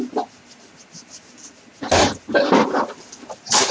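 A dog playing out of sight makes three short, loud noises, starting about two seconds in, the first the loudest.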